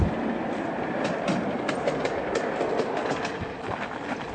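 Steel wheels of a miniature locomotive and car rolling along a raised steel track as they are pushed by hand: a steady rumble with many sharp clicks, and a low thump just after the start.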